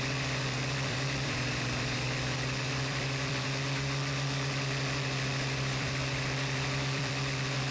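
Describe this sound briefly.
Parrot AR.Drone quadcopter's four electric motors and propellers humming loudly, right at the camera, a steady buzz. The pitch wavers at takeoff.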